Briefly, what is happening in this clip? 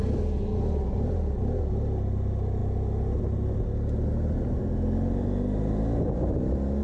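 BMW F 800 GS Adventure's parallel-twin engine running under way.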